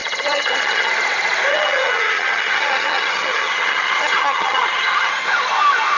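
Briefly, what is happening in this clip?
Pachinko parlour din.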